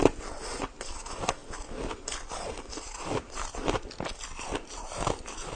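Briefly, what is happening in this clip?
Close, continuous crunching and chewing of a block of colourful shaved ice, with many crackling bites packed together.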